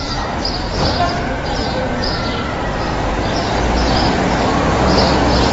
Rue de la Légion dHonneur, Saint-Denis, France - Intersection of R. Legion dhonneur and R. des Boucheries
This recording is one of a series of recording, mapping the changing soundscape around St Denis (Recorded with the on-board microphones of a Tascam DR-40).
25 May 2019, 11:30